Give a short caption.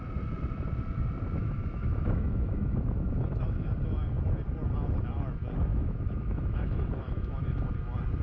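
Wind buffeting the microphone of a moving e-bike, over the steady whine of its Bafang BBS02 mid-drive motor.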